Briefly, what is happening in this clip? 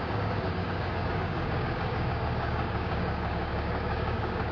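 Cummins six-cylinder diesel engine of a 1971 Ford grain truck idling steadily.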